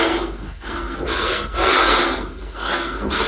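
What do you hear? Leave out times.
A man breathing hard through a set of crunches.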